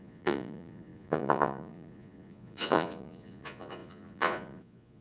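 Steel spanner wrench clinking against the shaft lock nut of an internal gear pump and set down on a wooden bench: a series of short metallic clinks and clatters.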